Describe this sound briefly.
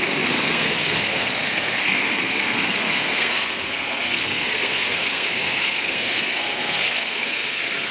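A steady hissing jet of water from a hose nozzle spraying against a motorcycle's spoked front wheel and hub, rinsing it off.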